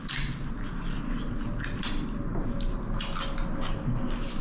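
Eating at the table: chewing with scattered light clicks and clinks of cutlery and dishes.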